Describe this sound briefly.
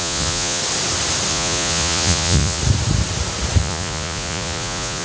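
Wind buffeting the microphone in stormy weather: a loud, steady rush with gusting low rumbles that come and go.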